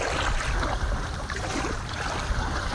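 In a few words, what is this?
ocean waves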